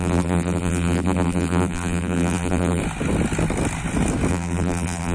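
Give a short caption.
A Mahindra Arjun 555 DI tractor's four-cylinder diesel engine runs steadily under load, driving a 4-foot Shaktimaan rotavator through the soil.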